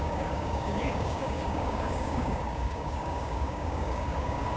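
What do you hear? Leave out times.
Hamburg S-Bahn class 472 electric multiple unit heard from inside the car while running along the line: steady running and track noise, with an electric motor whine slowly rising in pitch.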